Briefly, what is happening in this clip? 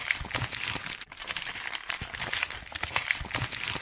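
Paper crumpling and crinkling in a dense run of crackles.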